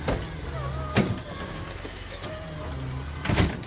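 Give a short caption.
Garbage truck's cart tipper lifting and dumping wheeled trash carts, with repeated clangs and bangs of plastic carts against the metal hopper over the running truck engine.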